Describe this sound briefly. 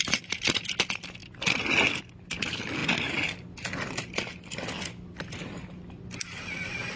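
Fast mechanical rattling and clattering made of rapid clicks.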